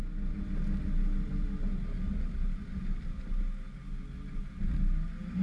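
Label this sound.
truck engine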